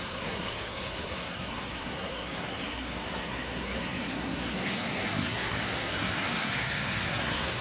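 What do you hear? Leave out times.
A jet airliner approaching to land in heavy rain: a steady wash of rain and engine noise.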